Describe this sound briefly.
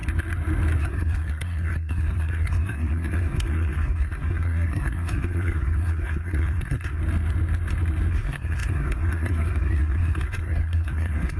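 Steady, loud wind rumble and road noise from a bicycle riding along asphalt, picked up by a seat-post-mounted action camera and heaviest in the deep low end.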